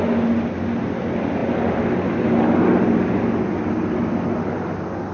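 A formation of old propeller-driven aircraft flying over, their engines making a steady drone that swells about halfway through and then fades away.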